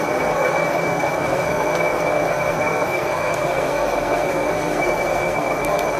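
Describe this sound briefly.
Vertical milling machine running steadily under power quill feed, its spindle turning a reamer down through a bronze rocker arm bushing, with a constant high whine over the motor's hum.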